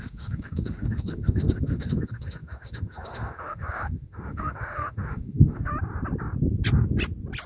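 Chukar partridges calling: a run of clucking calls in the middle, then a quick series of sharp notes near the end. A low rumble, likely wind on the microphone, runs underneath.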